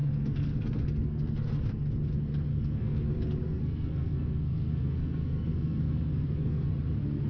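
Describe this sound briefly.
Tractor engine running steadily, heard from inside the cab, its low drone shifting slightly in pitch now and then. Faint scattered clicks sound over it.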